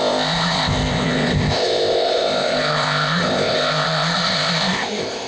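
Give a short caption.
Two-stroke chainsaw at full throttle cutting wood, its engine pitch wavering up and down as the chain bites and frees.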